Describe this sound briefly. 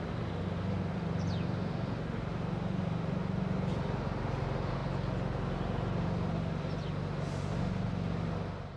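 Outdoor street ambience with a motor vehicle's engine running nearby.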